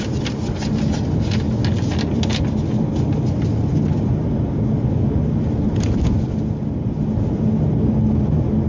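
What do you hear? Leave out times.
Steady low rumble of tyre and engine noise inside a car's cabin while driving.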